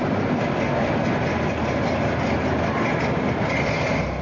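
Engines of classic cars running as they roll slowly past at close range.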